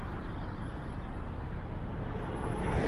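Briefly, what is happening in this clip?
City street traffic with a steady low rumble.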